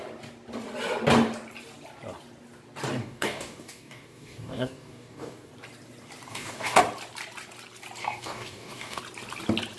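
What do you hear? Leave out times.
Kitchen tap running as raw fish is rinsed in a metal pot at a stainless steel sink, with irregular clatter and knocks of the pot and knife against the sink.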